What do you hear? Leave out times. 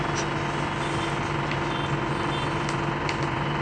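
A steady low mechanical hum with hiss, and a few faint crackles of a sheet of paper being creased and folded by hand.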